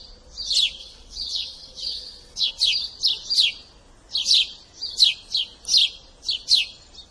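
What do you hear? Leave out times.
House sparrow chirping: a long run of short, sharp chirps in bouts of several, with brief pauses between bouts.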